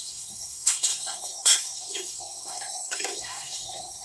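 Vegetables sizzling in oil in an iron kadai, with about four sharp metal clinks of kitchenware, the loudest about one and a half seconds in.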